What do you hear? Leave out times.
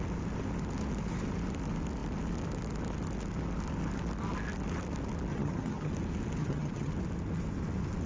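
Motorcycle riding at a steady pace, its engine running under a constant rush of wind and road noise.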